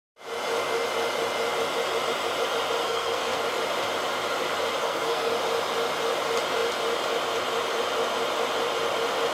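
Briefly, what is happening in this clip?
A hand-held hair dryer running steadily.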